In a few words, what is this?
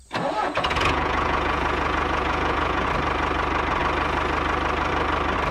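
tractor engine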